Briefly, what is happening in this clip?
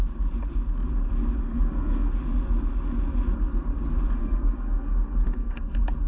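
Steady wind rush and road rumble on a bicycle-mounted camera's microphone while a road bike rides along at speed, with a few faint ticks.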